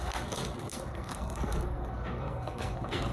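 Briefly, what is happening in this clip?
A snack bag crinkling as it is handled, with scattered small crackles.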